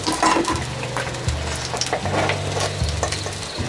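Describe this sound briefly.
Fish pieces sizzling as they fry in hot oil in a kadai, with a metal spatula scraping and clinking against the pan as the fried pieces are lifted out. A few louder sharp clinks.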